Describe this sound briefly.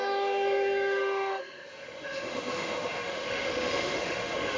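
Commuter trains passing.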